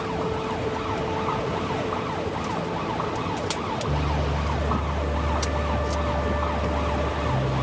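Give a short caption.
Police patrol car's siren on yelp, heard from inside the cabin.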